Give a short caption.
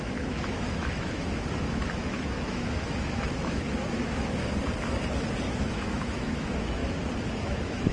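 Outdoor street ambience in an open square: a steady low rumble of wind on the microphone with faint voices of people nearby.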